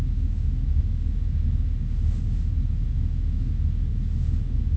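Steady low background rumble with a faint hum, and a few faint soft ticks.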